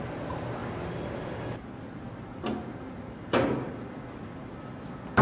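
A steady machine hum drops away about one and a half seconds in. Then come four knocks and clunks of metal as the stainless-steel lid and tray of an EOS powder 3D-printing station are handled. The loudest clunk, about a second before the end, rings briefly.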